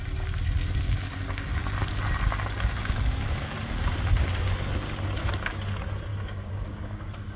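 A vehicle driving, with a steady low rumble and a gritty crackle; it gets louder around the middle and fades toward the end.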